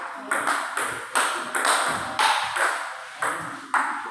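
Table tennis rally: the ball clicking alternately off the paddles and the table, about two hits a second, each hit followed by a short echo in the hall.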